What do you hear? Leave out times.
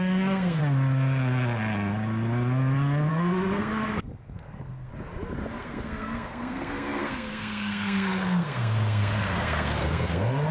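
Historic rally cars at full throttle, one after another, engines revving up and dropping back repeatedly through gear changes and corners, with tyre noise on a loose, wet surface.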